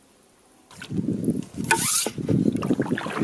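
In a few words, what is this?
wind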